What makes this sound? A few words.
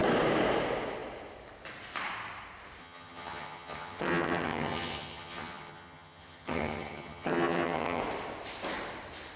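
thud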